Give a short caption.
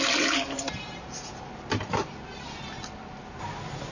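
Water pouring in a thick stream into a plastic basin of cut cassava, changing the soaking water, which is done every day of the three-day soak for making oyek.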